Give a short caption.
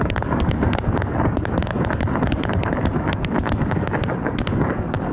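Fireworks display.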